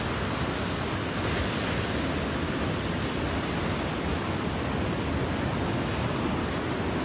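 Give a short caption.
Sea waves breaking and washing over rocks, with some wind noise on the microphone.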